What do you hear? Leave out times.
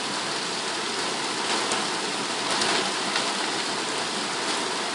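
Heavy rain falling steadily in a thunderstorm, a constant hiss through an open window, with a few faint ticks of nearby drops.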